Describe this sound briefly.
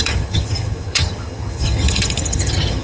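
Hard plastic parts of a Mastermind Creations R19 Kultur transforming robot figure clicking and tapping as they are handled and worked into place.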